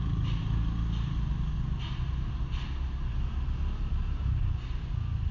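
Motorcycle engine running as the bike rides along, heard from the bike itself as a steady low rumble.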